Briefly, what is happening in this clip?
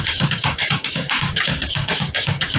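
A deck of cartomancy cards being shuffled by hand.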